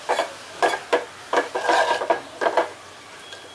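Steel spoon stirring chopped spinach in a metal pot, clinking and scraping against the pot's sides in quick repeated strokes with a light metallic ring. A denser run of scraping comes in the middle, and then the strokes stop except for one clink near the end.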